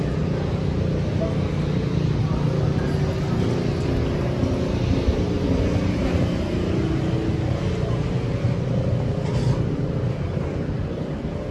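Steady low hum of city ambience, mostly distant road traffic.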